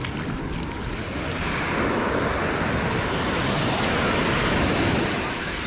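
Small waves breaking and washing up the sand at the water's edge, the wash swelling over a few seconds and easing off near the end.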